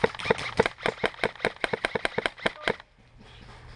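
Airsoft pistol shots fired in a rapid string, about six or seven a second, that stop abruptly about three seconds in.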